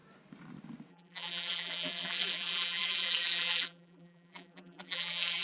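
Handheld cordless screwdriver driving the clamp bolts of a rear-mount bicycle kickstand in two runs: a whirring motor whine starting about one and a half seconds in and lasting a couple of seconds, then a second run near the end. The motor's pitch sinks slightly during each run.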